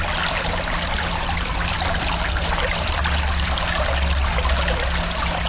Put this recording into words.
A small river, called Ry Angon.